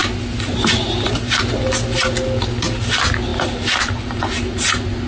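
Pokémon trading cards being flipped through one by one in the hands: faint, uneven card flicks and slides, about two a second.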